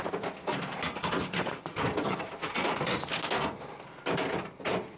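Steel back panel of a Logik tumble dryer being handled and fitted against the cabinet: a string of irregular sheet-metal knocks and rattles.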